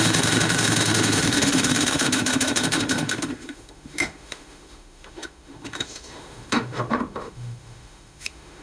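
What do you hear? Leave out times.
Singer 66K sewing machine stitching through denim.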